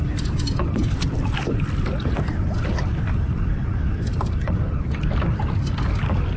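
Steady low wind rumble on the microphone and water slapping against a plastic kayak hull on a choppy sea, with scattered small clicks and knocks.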